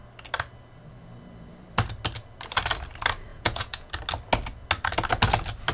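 Typing on a computer keyboard: a single keystroke, then a quick, irregular run of keystrokes from about one and a half seconds in.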